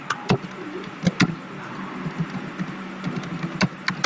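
Computer keyboard keys being pressed: a few separate sharp clicks, two quick pairs early and a single click near the end after a long pause, over a faint steady hum.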